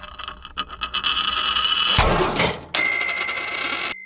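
Channel-intro sound logo: a shimmering, jingling build-up that grows louder for about two seconds, a thump, then a bright bell-like ding about three seconds in that keeps ringing as it fades.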